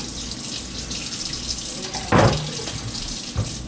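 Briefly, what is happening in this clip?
Kitchen faucet running as a white baking dish is rinsed under it in a metal sink.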